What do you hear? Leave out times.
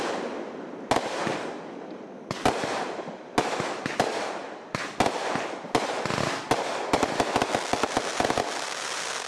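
Aerial fireworks going off in a rapid barrage.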